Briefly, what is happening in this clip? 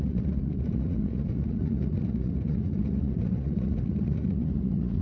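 Cabin noise of a Boeing 737-900ER on its takeoff roll: the CFM56 turbofan engines at high power with the rumble of the wheels on the runway, heard inside the cabin as a steady, loud, deep noise.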